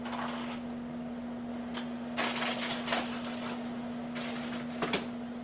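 Paper packaging rustling as dry stuffing mix is shaken out of its pouch into a steel saucepan, in a few short bursts with a click near the end, over a steady low hum.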